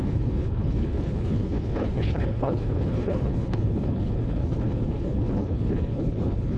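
Wind rushing over the microphone of a moving motorcycle, with the bike's engine running underneath. A few brief sharp sounds come about one and a half to three seconds in.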